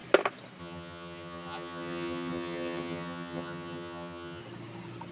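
Metal clicks from a multicab's rear drum brake hardware being worked off with pliers: one sharp, ringing snap about half a second in, then a lighter click about a second later.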